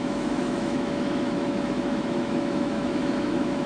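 Cooling fan of a Siglent SDS6204A oscilloscope running steadily while the scope boots: an even whirr with a faint constant tone.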